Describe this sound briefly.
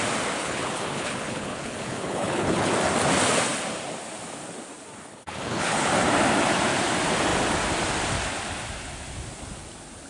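Surf breaking and washing up the beach, with wind buffeting the microphone.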